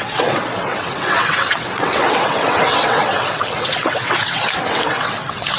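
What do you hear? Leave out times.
Hands squeezing, sloshing and crumbling clumps of wet, grainy red dirt in a tub of muddy water: watery swishing and splashing with gritty crunching, and crumbled grains falling back into the water.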